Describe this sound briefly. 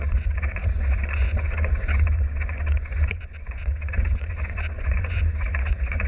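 A vehicle in motion: a steady, loud running noise with a heavy low rumble and no breaks.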